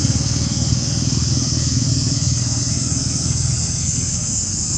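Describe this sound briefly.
A steady, high-pitched chorus of insects drones, swelling slightly in places.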